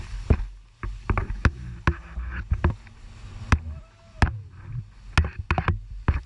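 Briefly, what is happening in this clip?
Yamaha WaveRunner jet ski running fast over choppy water: a low, uneven rumble broken by many sharp, irregular slaps of the hull and spray hitting the water.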